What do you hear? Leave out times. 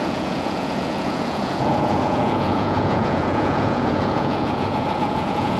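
Silage baling machine running with a steady mechanical hum while chopped silage is shovelled onto its feed conveyor.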